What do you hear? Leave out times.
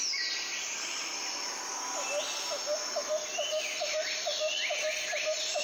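A nature soundscape of birds calling.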